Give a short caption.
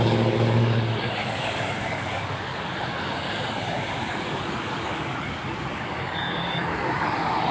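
Road traffic.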